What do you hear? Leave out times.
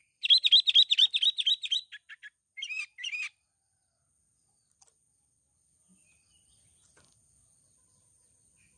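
Sooty-headed bulbul calling in bouts of quick, bubbly chirps.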